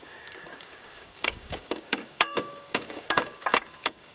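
A quick series of about a dozen sharp metal-on-metal taps and clanks starting about one and a half seconds in, some leaving a brief ring. Locking pliers, used as a hammer, are striking the Eagle Talon's starter motor to free a starter that only clicks.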